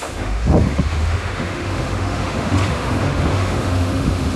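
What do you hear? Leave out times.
Heavy earthmoving machine's diesel engine running under working load, its low rumble rising and falling.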